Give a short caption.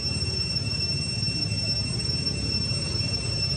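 A steady, high-pitched insect drone, typical of cicadas, runs unbroken over a low rumble.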